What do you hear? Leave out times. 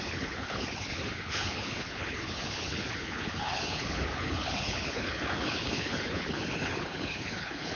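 Double-stack container train's well cars rolling past on the rails: a steady rumble of steel wheels with a regular rhythmic clicking.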